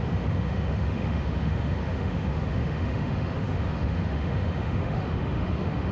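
Steady low rumble with a hiss on top, plus a faint high whine, inside a powered-up Boeing 747-400 flight deck on the ground: its ventilation and equipment cooling fans running.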